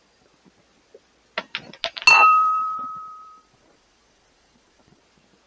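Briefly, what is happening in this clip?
A thrown rock hits the concrete porch beside a ceramic bowl: a few light ticks.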